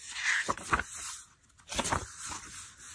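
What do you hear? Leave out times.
Paper rustling and pages being flipped as a tarot deck's small guidebook is leafed through, with a few short soft knocks of handling.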